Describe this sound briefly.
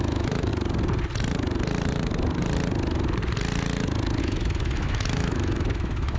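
Go-kart engine running hard at racing speed, heard from on board, its pitch rising and falling as the throttle changes through the corner and onto the straight.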